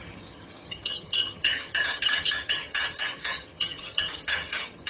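A metal fork scraping and tapping against a glass bowl in a rapid run of ringing clinks, several a second, starting about a second in, as the last of the beaten egg is pushed out into the frying pan.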